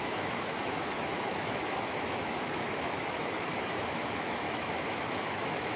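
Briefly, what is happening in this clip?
Steady heavy rain falling on trees and grass, an even hiss with no let-up.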